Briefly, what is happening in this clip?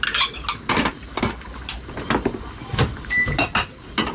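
Dishes and bowls clinking and knocking on a kitchen counter as they are handled and set down, in scattered sharp taps with a little ringing.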